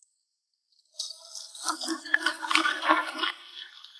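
Water sloshing in a wooden tub of river snails as the tub is tilted and swirled, the shells clicking and rattling against each other. It starts about a second in and dies away about three and a half seconds in.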